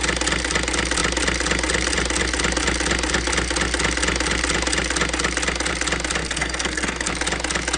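A steady mechanical clatter: rapid, evenly spaced clicks, many a second, over a constant low hum.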